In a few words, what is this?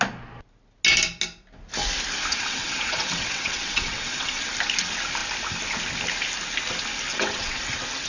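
water tap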